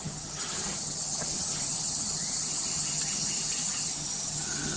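A steady, high-pitched insect chorus, with a faint click about a quarter second in.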